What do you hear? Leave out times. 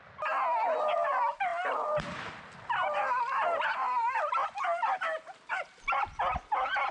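A pack of beagle hounds baying in overlapping, wavering voices while running a rabbit's track.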